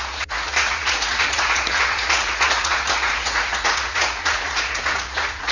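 Audience applauding: many hands clapping in a steady, dense patter.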